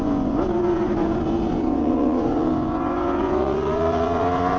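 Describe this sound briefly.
Aprilia RSV4 1100 Factory's V4 engine through an SC Project exhaust, ridden hard: the engine note climbs under acceleration and drops at each gear change, several times over.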